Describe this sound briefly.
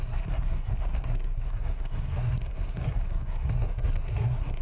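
Steady low rumble of wind buffeting the microphone, with road noise, from a Honda Gold Wing GL1800 motorcycle cruising at highway speed.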